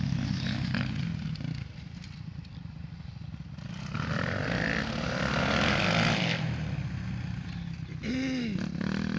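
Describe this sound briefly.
Several motocross dirt bikes running laps, their engine notes rising and falling as the riders work the throttle.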